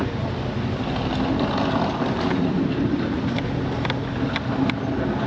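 Steady low hum of running machinery, with several sharp clicks in the second half.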